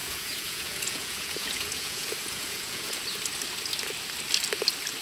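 Steady rain falling, with lemon juice trickling into a plastic jug of water as a lemon is squeezed by hand. A few small drips land near the end.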